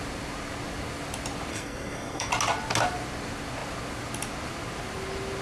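Keyboard and mouse clicks, a quick run of them about two seconds in, as the fan speed is set in software, over the faint steady hum of the ASUS Radeon HD 7770 DirectCU's cooling fan. Near the end the hum steps up to a higher pitch as the fan goes from 40% to 50% speed, the point at which it becomes much more noticeable.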